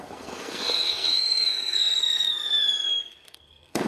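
Firecracker burning with a hiss that turns into a loud whistle, held for about two and a half seconds and sliding slightly down in pitch. After a brief lull it goes off with a sharp bang near the end.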